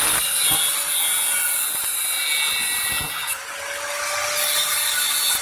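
Bench grinder grinding the edge of a steel disc-brake caliper bracket: a loud grinding hiss over the grinder motor's steady hum. The grinding breaks off about three and a half seconds in as the bracket is lifted, comes back for about a second, then the grinder runs on more lightly near the end.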